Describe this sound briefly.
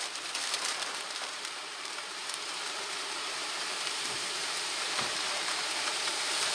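Rain striking a window pane.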